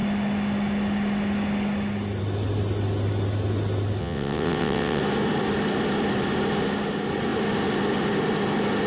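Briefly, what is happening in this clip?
Steady drone of a Lockheed WC-130J's four turboprop engines and six-bladed propellers in flight, a deep hum with a rushing airflow.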